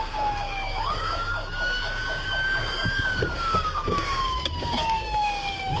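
Police car siren on a slow wail, heard from inside the patrol car. Its pitch sweeps slowly down, jumps back up about half a second in, rises and falls slowly again, and jumps up once more near the end, over the rumble of the moving car.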